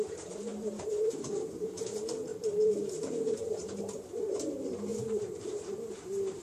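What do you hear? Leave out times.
A grey pouter pigeon cock cooing over and over with its crop inflated, a continuous low, wavering coo.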